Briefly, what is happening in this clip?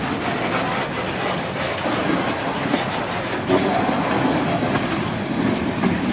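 Freight train cars rolling past close by: a steady rumble of steel wheels on the rails with rapid clicking over the rail joints.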